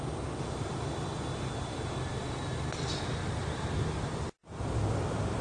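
A golf club striking a ball off the tee: one sharp click about halfway through, over steady outdoor background noise with a faint, steady high tone. Near the end the sound drops out briefly.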